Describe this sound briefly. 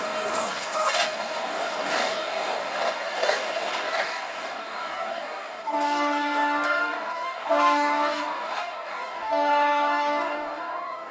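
WAP-7 electric locomotive running through at speed, its wheels rushing and clattering over the rail joints.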